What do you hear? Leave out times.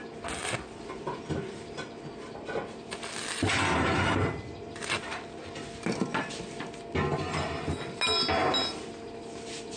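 Stick (arc) welding on thin square steel tube.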